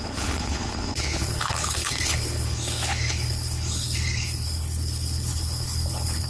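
Rotting palm-trunk fibre being torn and broken apart by hand: a quick cluster of dry crackles and snaps about one and a half seconds in, then fainter picking and rustling.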